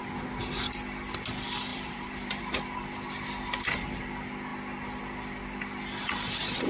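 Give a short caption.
A few scattered sharp clicks.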